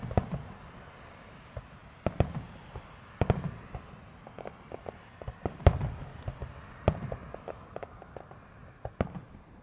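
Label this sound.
fireworks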